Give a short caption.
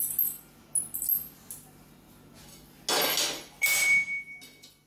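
Steel kitchen utensils clinking lightly.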